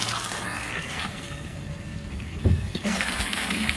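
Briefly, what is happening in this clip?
Water running and splashing from a livewell's plumbing: the fill fitting pouring into the nearly full aluminum tank, and the overflow jetting out of a through-hull fitting into the lake, the overflow draining the tank faster than it fills.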